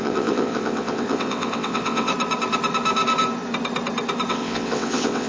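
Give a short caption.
Vinyl cutter's stepper motors whirring with a fast, even pulsing as the cutting head is jogged along to line its LED pointer up on the first registration mark for contour cutting. The motor tone changes pitch several times as the movement changes.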